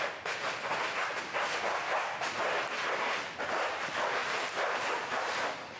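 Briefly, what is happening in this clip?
A vinyl plank's textured surface being scraped hard and fast with a tool in a scratch test, a dense crackling scratch.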